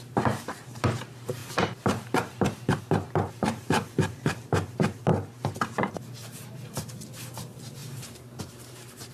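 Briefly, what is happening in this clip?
Dough being portioned by hand on a floured work table.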